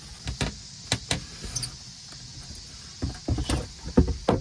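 Wooden under-bed storage lid lifted open and a vinyl-covered bed cushion shifted, giving a series of knocks and thumps: two sharp knocks about a second in and a cluster of heavier thumps in the second half.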